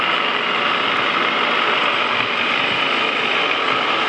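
Metal lathe running under power feed on a single-point thread-cutting pass: a steady mechanical whir of the lathe's gearing as the tool cuts a left-hand modified square thread.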